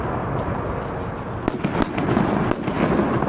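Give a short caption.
Fireworks display: aerial shells bursting with sharp bangs at uneven intervals.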